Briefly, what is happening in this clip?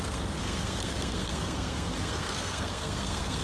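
A North American B-25 Mitchell's twin Wright R-2600 Cyclone radial engines running loud and steady at low taxi power as the bomber rolls past, with the propellers adding to the noise.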